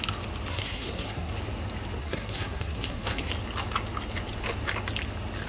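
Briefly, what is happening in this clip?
Close-miked eating of a Puringkle fried chicken drumstick: biting into the seasoned coating and chewing.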